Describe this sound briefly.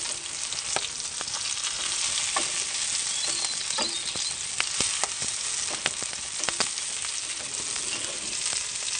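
Apple fritters frying in hot oil in a frying pan over an open wood fire: a steady sizzle with frequent crackling pops, and a few scrapes of a metal spatula in the pan as they are turned.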